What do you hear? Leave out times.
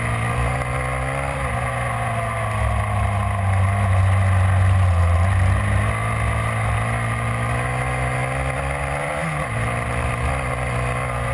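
Racing vehicle's engine running hard at speed. Its pitch dips briefly and climbs back several times as the throttle is eased and reopened through the corners, with wind buffeting the microphone.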